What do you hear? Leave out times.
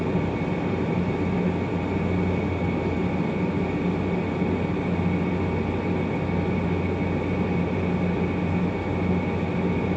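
Steady, unchanging machine hum with a low drone and a faint high tone.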